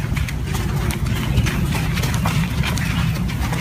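Footsteps of several people walking on a dirt forest path, a scatter of light clicks and scuffs over a steady low rumble on the microphone.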